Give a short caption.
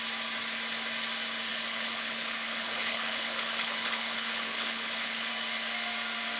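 Steady hiss with a low steady hum and a fainter steady tone: the recording's own noise floor, with no real sound captured.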